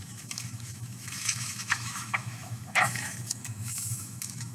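A picture book's paper pages being turned and handled: soft rustles and a few light clicks, the sharpest about two and a half seconds in, over a low steady hum.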